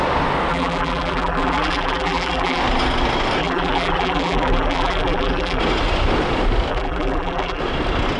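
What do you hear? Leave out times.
Diesel engines of a Volvo ECR235E excavator and a Volvo A30G articulated dump truck running under load while the excavator digs and loads dirt and rocks.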